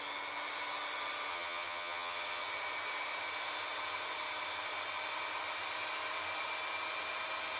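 Electric hand drill running steadily with a whine, spinning an electric power-steering motor armature while a flat file is held against its copper commutator. The file scrapes the badly pitted, worn commutator clean, like turning it on a lathe.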